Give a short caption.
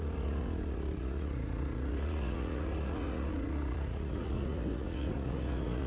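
Honda dirt bike's single-cylinder four-stroke engine revving hard and labouring up a steep, rough dirt climb, with the revs rising and falling on the throttle.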